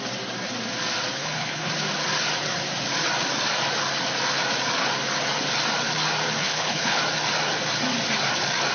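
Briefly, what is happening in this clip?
Excavator-mounted hydraulic stump planer cutting down into a tree stump.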